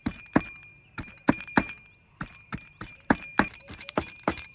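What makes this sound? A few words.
knife chopping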